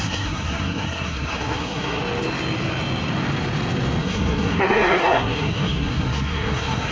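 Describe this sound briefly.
Oxy-fuel gas welding torch flame hissing steadily while a flexible exhaust pipe joint is welded.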